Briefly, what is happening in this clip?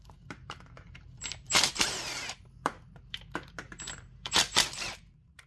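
A cordless power tool run in four short bursts, backing out the T40 bolts of a transmission pan, with light metal clinks between the bursts.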